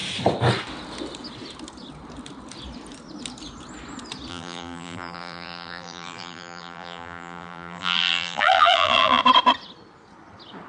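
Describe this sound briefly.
Domestic turkey gobbling.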